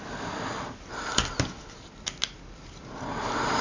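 Handling noise from a small plastic webcam and its cable: soft rustling swells with a few light clicks in the middle, and a rustle that grows louder towards the end.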